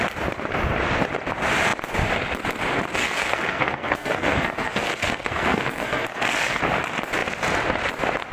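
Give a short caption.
Dense, continuous crackle of many fireworks and firecrackers going off at once, with sharp individual bangs all through it: a New Year's Eve fireworks barrage.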